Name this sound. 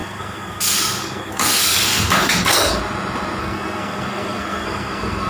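moulding machine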